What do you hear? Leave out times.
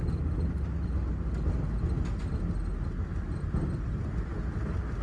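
de Havilland Canada DHC-2 Beaver floatplane's radial piston engine running steadily at low power while the plane taxis on the water.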